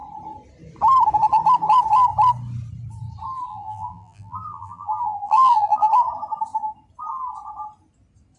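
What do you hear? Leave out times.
Zebra dove (perkutut, dark cemani type) cooing loudly, phrase after phrase.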